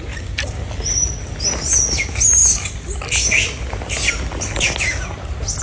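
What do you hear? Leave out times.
Animal chirping: many short, high-pitched chirps and squeaks in quick succession, several sliding downward in pitch, over a steady low rumble.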